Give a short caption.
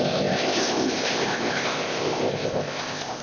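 Steady rushing noise of wind and water.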